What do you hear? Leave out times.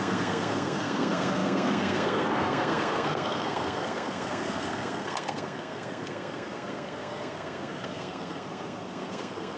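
Mercedes-Benz S-Class sedan driving in and pulling up over cobblestones: engine running with tyre noise.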